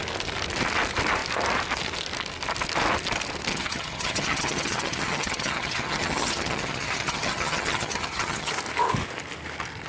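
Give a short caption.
A bicycle moving over a loose gravel-and-sand dirt track: a steady crunching, rattling noise with many small knocks, mixed with rubbing from the jostled handheld camera.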